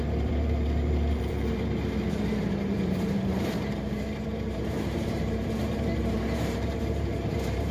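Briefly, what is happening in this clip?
Onboard sound of a 2006 Orion VII first-generation hybrid transit bus in service.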